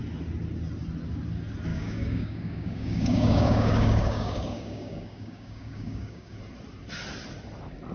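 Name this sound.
garbage truck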